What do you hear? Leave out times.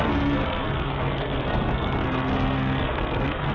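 KTM 125 Duke's single-cylinder four-stroke engine pulling at road speed, its note creeping slowly upward and dipping briefly a few times. Heavy wind rush over the bike-mounted microphone.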